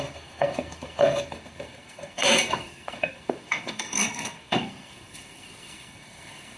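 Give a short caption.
Irregular metal clinks, knocks and scrapes as the aluminium clutch cover of a Yamaha YBR 125 engine is worked loose and lifted off by hand.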